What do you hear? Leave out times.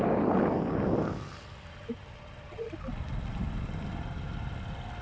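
Wind rushing over the microphone with a motorcycle engine running underneath while riding along.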